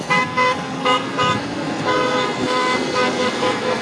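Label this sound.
tram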